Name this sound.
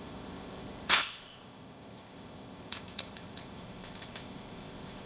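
air pistol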